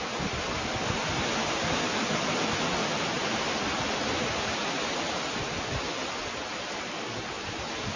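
Sea water surging into a narrow rocky inlet and washing back: a steady rush of water that swells about a second in and eases off towards the end.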